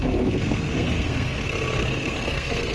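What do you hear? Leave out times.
Steady wind rush on an action camera's microphone from riding a mountain bike downhill on dirt singletrack, with frequent rattles and knocks from the bike over bumps.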